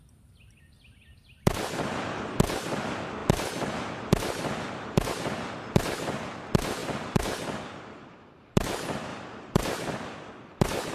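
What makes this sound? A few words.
rifle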